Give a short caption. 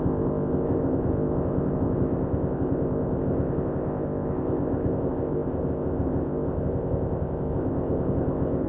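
Cruiser motorcycle engine running at road speed under a steady rush of wind and road noise.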